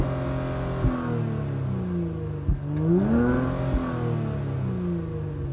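Exhaust of a 2022 Genesis G70 3.3T's twin-turbocharged 3.3-litre V6, with the variable exhaust valve open in Sport+ mode, revved twice while standing still: each time the pitch climbs, holds briefly and falls back toward idle. A couple of sharp cracks come as the revs drop.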